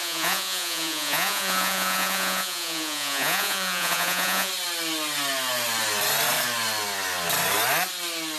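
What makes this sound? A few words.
motorcycle exhaust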